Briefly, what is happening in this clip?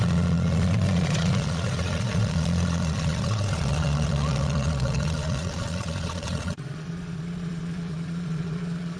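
Alvis Scorpion light tank's engine running as it drives past.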